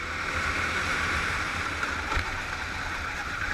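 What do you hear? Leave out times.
Go-kart engine heard from the driver's seat while lapping, its pitch rising and falling with the throttle through the corners, over a constant low rumble.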